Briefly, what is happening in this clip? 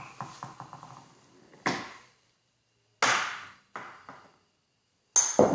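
A golf driver striking balls off a rubber tee with sharp pings, mixed with the clacking and rattling of a pedal-operated plastic ball dispenser as its arm swings down to set a new ball on the tee and lifts back up. The sounds come in separate bursts, with short silences between them.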